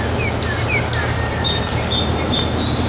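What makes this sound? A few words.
bird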